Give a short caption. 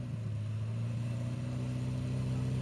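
Lamborghini Murciélago's 6.2-litre V12 idling through its twin exhaust and revved gently a few times, each rev a smooth rise and fall in engine speed.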